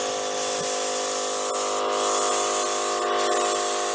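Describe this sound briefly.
Gravity-feed spray gun hissing steadily as it sprays a finish onto wooden boxes, with short breaks in the hiss. A steady whine of machinery runs underneath.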